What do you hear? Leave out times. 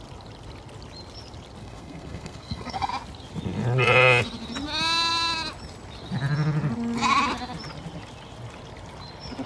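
Zwartbles sheep and lambs bleating on and off, a dozen or so separate calls.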